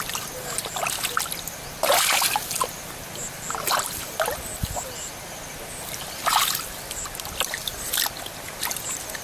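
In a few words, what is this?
water splashing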